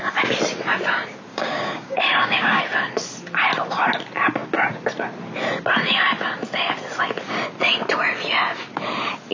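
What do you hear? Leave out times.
A girl whispering close to the microphone in short breathy phrases.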